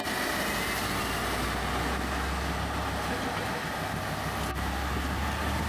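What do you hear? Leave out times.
DL-class diesel-electric locomotive passing.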